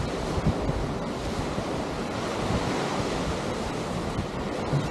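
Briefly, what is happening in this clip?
Atlantic surf washing onto a sandy beach as a steady wash of noise, with wind buffeting the microphone in low rumbling gusts.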